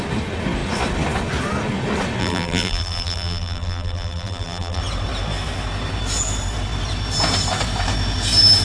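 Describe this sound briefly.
Passenger train passing along a station platform: coaches rumbling with clicks from the wheels over rail joints.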